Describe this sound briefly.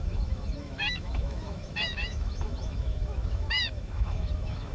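Greater flamingos honking.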